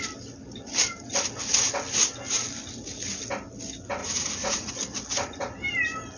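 A thin plastic bag crinkling and rustling in quick crackles as a kitten paws and bites at it, with a few faint high-pitched kitten mews that fall in pitch, near the start and again near the end.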